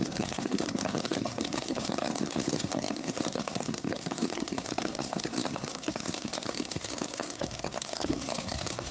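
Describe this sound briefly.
Dominator "Christmas in July" (DM212F5) firework fountain spraying sparks: a continuous hiss dense with crackling.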